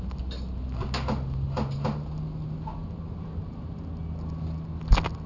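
A few light clicks and knocks, then one loud sharp crack about four and a half seconds in, over a steady low hum.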